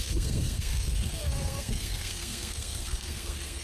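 Splash-pad water jets and sprayers running with a steady hiss of falling water. A child's short distant call comes about a third of the way in.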